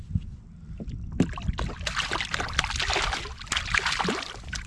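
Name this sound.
fish splashing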